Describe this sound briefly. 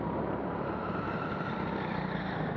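Go-kart at speed on an indoor track, heard on board: a steady running noise with a whine that rises and falls as the kart speeds up on the straights and slows for the corners.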